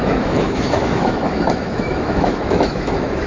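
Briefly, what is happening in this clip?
Diesel locomotive passing close by.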